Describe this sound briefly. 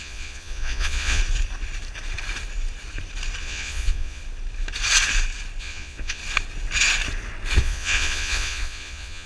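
Skis hissing and scraping over snow, swelling with each turn, over a steady rumble of wind on the microphone.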